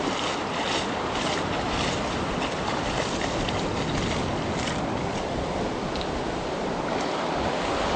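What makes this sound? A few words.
ocean surf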